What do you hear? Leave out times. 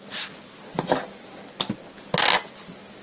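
Scattered handling sounds from a disposable flint lighter and a felt-tip marker: sharp clicks and a few short rasps.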